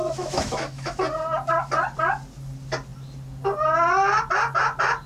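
Bantam Cochin hen scolding: a run of drawn-out, complaining clucks and squawks, with a louder burst of calls over the last two seconds. She is fussing at other hens inspecting her nest box.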